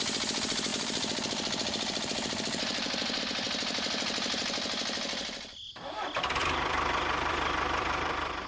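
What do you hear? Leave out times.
A vehicle engine running, in several segments broken by brief drop-outs.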